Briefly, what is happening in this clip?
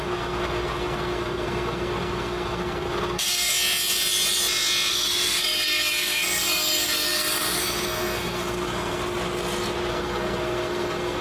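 Table saw with a half-inch dado stack running with a steady whine.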